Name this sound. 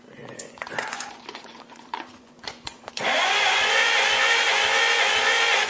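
engine cranking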